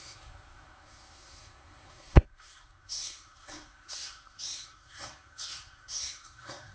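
Hobby servo motors of a homemade legged robot whirring in short, even bursts about twice a second as its legs step, after one sharp click a little under two and a half seconds in.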